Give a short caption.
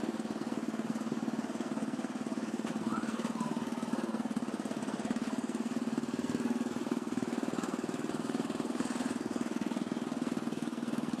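Murray riding lawn mower's engine running steadily as the mower is driven.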